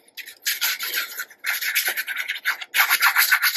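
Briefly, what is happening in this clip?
Paper being handled and rubbed flat on a cutting mat.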